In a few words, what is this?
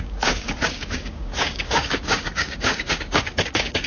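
slime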